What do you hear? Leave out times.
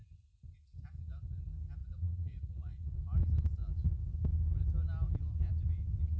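A person talking over a loud, steady low rumble, with a few sharp clicks.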